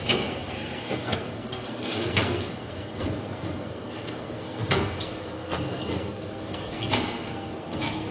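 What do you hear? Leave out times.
Irregular metallic knocks and clinks as steel square-tube frame parts are handled and fitted together, over a steady factory hum.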